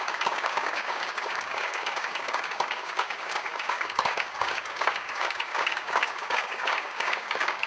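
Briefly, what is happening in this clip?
Audience applauding steadily: dense, even clapping that carries on without a break.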